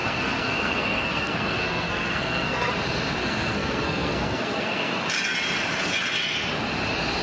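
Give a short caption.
Boeing 767's twin jet engines running on the runway with a steady high fan whine.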